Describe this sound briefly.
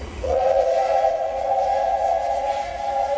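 JR Kyushu 8620-class steam locomotive No. 58654 with its train passing, with a steady rumble of wheels on the rails.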